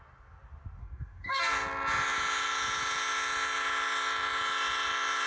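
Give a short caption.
3D-printed PETG replica of a Nathan Airchime P5 five-chime train horn (bells 1, 2, 3, 4 and 5) blowing on 120 psi air.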